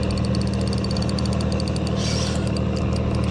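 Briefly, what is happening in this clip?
An engine running steadily with a low, even hum, slowly growing louder.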